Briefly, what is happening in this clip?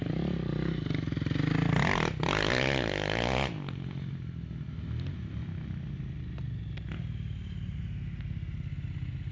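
Quad bike engine running and revving across a field, rising and falling in pitch, with a dirt bike's engine also running.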